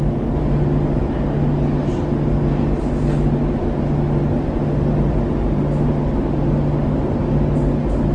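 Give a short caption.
Steady low hum inside a double-decker passenger train carriage arriving at a station.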